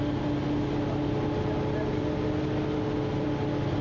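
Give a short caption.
City bus running, heard from inside.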